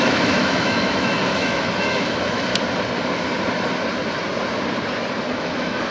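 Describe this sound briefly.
The last cars of a freight train rolling away on the rails, a steady rumble that fades as the train recedes.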